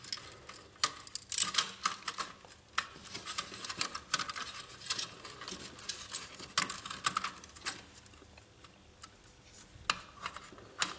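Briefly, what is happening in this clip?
Irregular small clicks and rustling of a flat ribbon cable, wire connector and plastic printer parts being handled and pushed into place.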